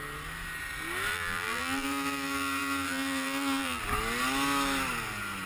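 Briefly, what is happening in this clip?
Snowmobile engine running under changing throttle, its pitch rising and falling again and again as it revs up and eases off.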